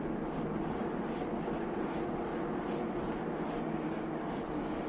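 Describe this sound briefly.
Specialized Levo electric mountain bike being ridden: tyres rolling on tarmac under a steady hum.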